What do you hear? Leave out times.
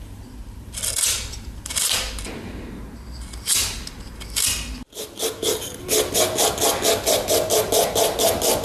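Sandpaper rubbing back and forth over a carved wooden sword grip.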